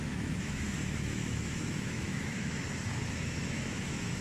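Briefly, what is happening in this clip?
A stream of motorcycles and scooters riding past in a steady procession, their many engines blending into one continuous drone.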